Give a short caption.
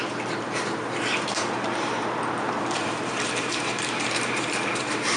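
A cat chewing seaweed.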